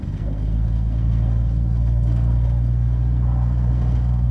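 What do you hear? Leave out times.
1982 Ford F-150's 300 cubic inch (4.9 L) inline-six running under load while driving, heard from inside the cab through what is left of a largely rotted-off exhaust. A steady low drone.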